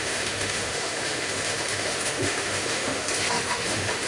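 Minced beef chilli sizzling softly in a frying pan over a gas flame: a steady hiss with light crackles, and a couple of faint ticks.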